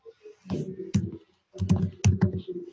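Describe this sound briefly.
Typing on a computer keyboard: irregular clusters of quick keystrokes with short pauses, entering a terminal command.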